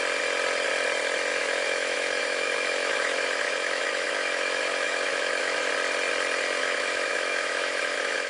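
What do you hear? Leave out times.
Portable 12-volt air compressor built into a Stanley FatMax jump starter, running steadily as it pumps up an underinflated car tire through a hose screwed onto the valve.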